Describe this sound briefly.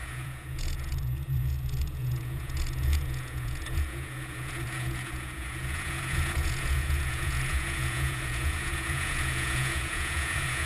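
Infiniti G35's V6 engine with road and wind noise, picked up by a camera mounted on the car's outside.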